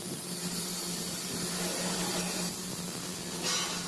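Electric arc welding on steel grating: the arc's steady crackling hiss, with a steady low hum underneath.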